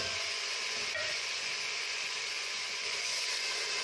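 Chicken and masala in hot oil sizzling steadily in a pressure cooker pot as water is poured in, with one light tap about a second in.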